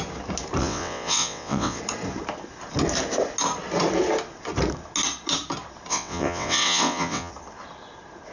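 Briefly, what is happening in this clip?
Metal tools clinking and a ratchet spanner clicking in short runs as the nuts on a steam engine's main bearing caps are tightened down, clamping the bearings onto the crankshaft.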